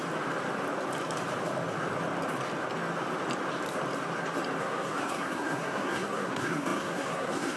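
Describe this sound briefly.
Storm wind and rain as a steady rushing noise.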